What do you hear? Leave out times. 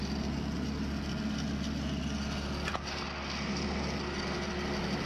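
Tractor engine running steadily, heard from the operator's seat, driving a New Holland 273 small square baler as it works the windrow.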